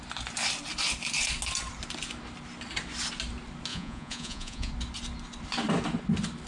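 A steel knife blade scraping packed crud out of the groove of a Windsor sprocket-nose chainsaw guide bar, in a run of short scratchy strokes and clicks, with two knocks about five and a half seconds in.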